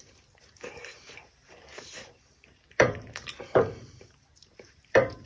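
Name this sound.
skillet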